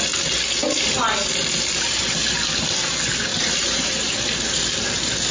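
Kitchen faucet running steadily into a stainless steel sink, the stream splashing over a makeup brush being rinsed under it.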